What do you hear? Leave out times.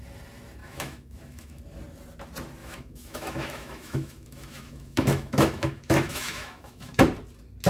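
Box cutter slicing through a white board to cut out a circle.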